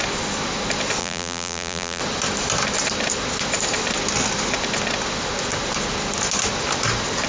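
Light clicks and taps of a small hook-type IC test clip being fitted onto a chip's pin on a computer motherboard, in two short clusters, over a steady low hiss.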